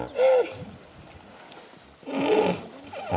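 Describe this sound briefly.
Common hippopotamuses in a crowded pool calling: deep grunts and honks from many animals.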